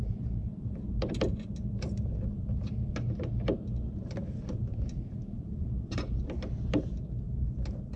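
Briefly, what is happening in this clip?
Irregular clicks and ticks from a hand tool turning a headlight's aiming adjuster, over a steady low hum.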